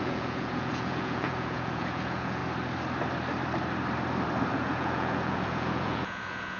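Steady low machine hum under a wash of noise, which shifts abruptly about a second before the end.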